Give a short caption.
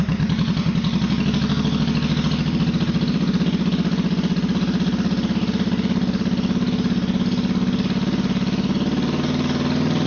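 Honda VT1100's V-twin engine with straight pipes, held at raised revs for a charging-system test.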